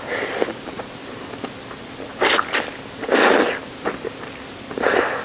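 A person slurping ramen noodles: a couple of quick sharp sucking sounds about two seconds in, a longer slurp about a second later, and a shorter one near the end.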